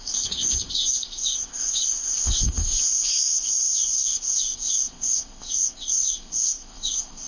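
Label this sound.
nestlings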